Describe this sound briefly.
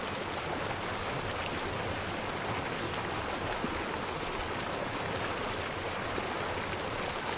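Steady, even rush of heavy storm rain and rough water.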